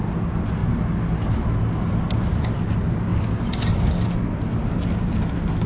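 Steady low mechanical hum with a few faint light clicks.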